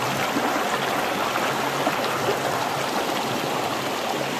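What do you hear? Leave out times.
A mountain stream rushing over rocks.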